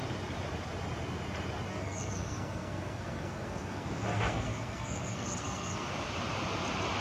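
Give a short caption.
Outdoor ambience of a steady low rumble of distant traffic, with a few faint high chirps.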